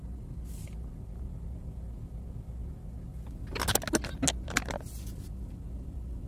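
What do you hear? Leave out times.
Car engine running, heard from inside the cabin as a steady low rumble.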